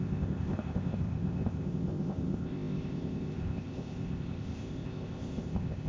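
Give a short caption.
Speedboat engine running steadily at speed, a constant drone, with wind and water rushing past the hull beneath it.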